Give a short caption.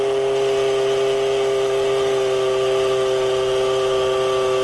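MBK 51 Magnum moped's two-stroke 50 cc single-cylinder engine running hard at high, steady revs.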